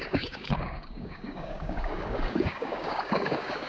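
Muddy creek water sloshing and splashing irregularly as people move about in it, with one sharp, louder hit about half a second in.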